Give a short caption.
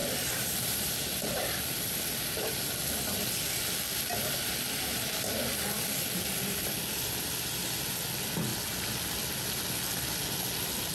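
Sliced sea snail and red bell pepper sizzling in oil in a wok while being stir-fried.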